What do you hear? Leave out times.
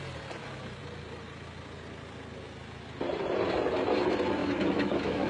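Land Rover Discovery Sport's engine running steadily while it tows train wagons along rails.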